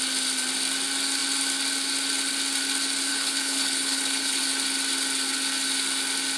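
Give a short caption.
Prestige Regal 750 W mixer grinder running at full speed, grinding dal into powder in its steel jar: a steady motor whine over a grainy grinding noise.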